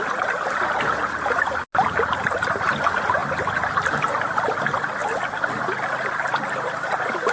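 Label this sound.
stream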